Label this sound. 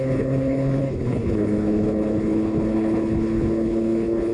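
rotary engine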